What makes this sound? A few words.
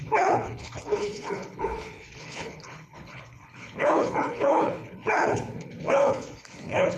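dog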